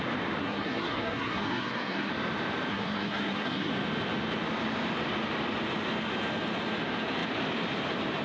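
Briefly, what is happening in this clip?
Boeing 747-400 freighter with four General Electric CF6-80C2 turbofans landing and rolling out, a loud steady jet roar.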